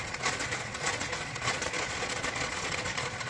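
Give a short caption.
Brother KG-93E garter carriage running along a knitting machine's needle bed: a steady motor whir with frequent irregular clicks from the needles.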